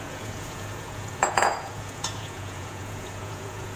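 Metal slotted spatula clinking against a metal cooking pot as soaked rice is pushed into it: a quick cluster of clinks about one and a half seconds in and one more shortly after, over a soft steady sizzle of the frying dal and masala.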